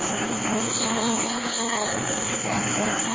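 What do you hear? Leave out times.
Crickets chirping: a steady, high-pitched pulsing trill that keeps going without a break.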